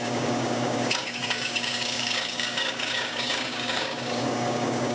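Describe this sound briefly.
Homemade wood lathe running with a steady motor hum while a gouge hollows a spinning green-wood bowl, a continuous hissing scrape of shavings peeling off that swells and eases as the cut goes deeper.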